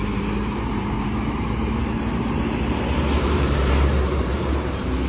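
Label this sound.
truck engine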